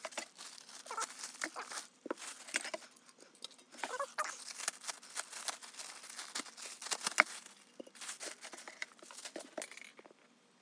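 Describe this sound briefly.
Plastic packaging crinkling, rustling and tearing as parts are unwrapped by hand, with scattered clicks and light knocks as the parts are handled and set down.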